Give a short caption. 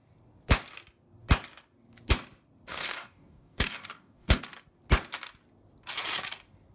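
Hammer repeatedly smashing an aluminium drink can on a concrete floor: sharp metallic blows, a few with a longer crunch.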